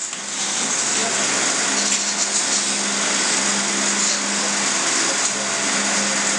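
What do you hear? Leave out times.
Steady mechanical hum and hiss with a low held tone, like a small motor or fan running.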